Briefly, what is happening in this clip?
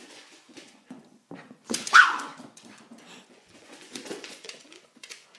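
A dog barking: four loud, sharp single barks.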